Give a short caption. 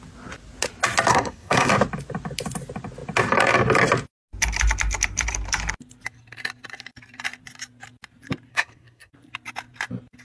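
Close-up handling of plastic skincare bottles and packaging: a busy run of clicks, taps, crinkles and tearing, with plastic rustling as packaging goes into a bag-lined bin.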